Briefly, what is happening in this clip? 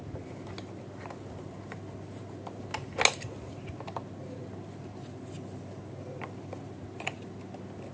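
Bubble gun toy being handled.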